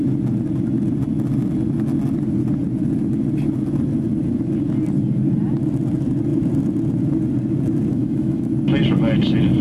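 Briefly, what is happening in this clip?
Boeing 767-300ER passenger cabin noise in flight: a steady, low engine and airflow roar that holds level throughout.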